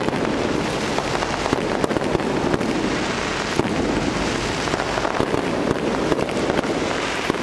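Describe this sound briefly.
Aerial fireworks going off in a dense, continuous barrage of bangs and crackling, with no pause.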